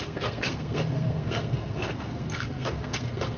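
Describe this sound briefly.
Close-miked chewing of noodles and boiled egg, with many short wet mouth clicks and slurping of noodles.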